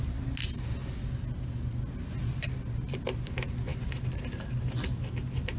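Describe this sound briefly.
Scattered small clicks and taps from hands working a smartphone's plastic housing and small tools during reassembly.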